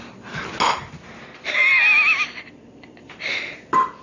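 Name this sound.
frying pan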